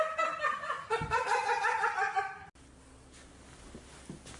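A person laughing, high-pitched and in quick repeated pulses, cut off suddenly a little under three seconds in. Faint room noise follows.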